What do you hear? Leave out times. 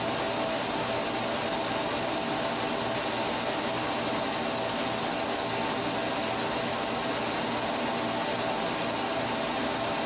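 Steady fan whir with a few faint, even hum tones underneath, unchanging throughout.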